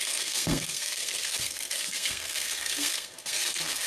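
Crinkling and rustling of plastic packaging being handled and unwrapped, with one thump just under a second in.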